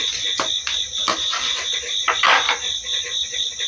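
Crickets chirping steadily in the background, with a few soft clicks and a brief rustling burst about halfway through as a deck of oracle cards is handled.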